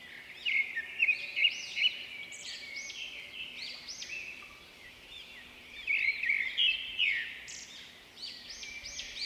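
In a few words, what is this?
birds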